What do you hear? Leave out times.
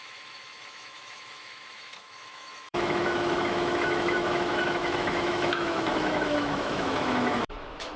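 Motor-driven slip rolls running while a steel strip is bent into a ring, a steady mechanical hum.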